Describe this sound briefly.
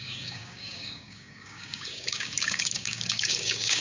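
Shallow ditch water splashing and dripping as a hooked eel is pulled up out of it.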